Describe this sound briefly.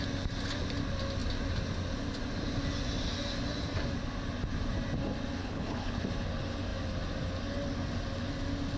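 Caterpillar 320D hydraulic excavator's diesel engine running steadily under load as it digs and swings.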